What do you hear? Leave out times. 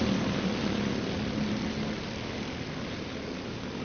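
A pack of quarter midget race cars with Honda 160 single-cylinder engines running together at racing speed, a buzzing multi-engine drone.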